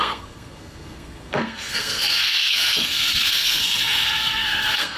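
A man's loud, hoarse scream of frustration, held for about three seconds from about two seconds in, after a sharp knock.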